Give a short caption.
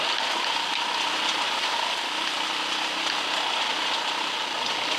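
Dirt bike riding down a wet, rocky track: steady engine and wind noise, with tyres crunching over stones and scattered sharp clicks.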